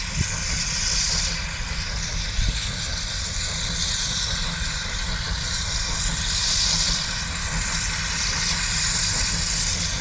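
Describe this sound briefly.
Distant narrow-gauge steam locomotive approaching, heard faintly under a steady hiss and low rumble of wind on the microphone.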